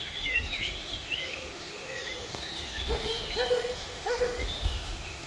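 Small songbirds chirping and singing, faint, with many quick rising and falling notes, over low outdoor background noise.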